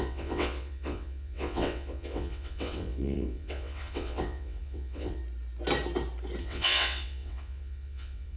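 Metal parts of a hand-cranked grain flaker being handled: a string of small clinks and clicks, with one loud metallic clank about six and a half seconds in that rings briefly.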